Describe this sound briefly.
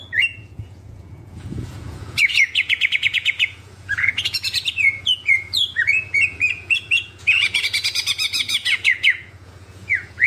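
Cucak ijo (green leafbird) singing vigorously in a long, varied run of rapid chirps, trills and whistled phrases, broken by short pauses. A faint steady low hum lies underneath.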